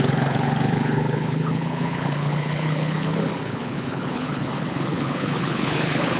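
A motor engine runs nearby at a steady pitch, dropping in level about three seconds in.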